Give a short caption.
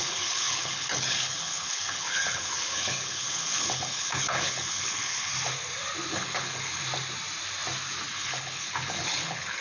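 Shredded cabbage and chicken sizzling in a hot wok while a metal spatula stirs and tosses them, scraping and clicking against the pan at irregular moments.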